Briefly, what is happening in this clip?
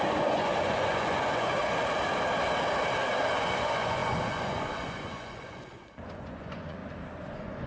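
M62 diesel locomotive, two-stroke V12, passing close, with a long train of tank wagons rolling by behind it and its wheels clattering over the rail joints.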